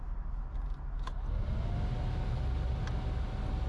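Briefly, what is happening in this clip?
Plastic clicks and knocks of a 2018 Jeep Wrangler's glovebox and centre-console lid being opened, latched and handled, over a low steady engine idle hum.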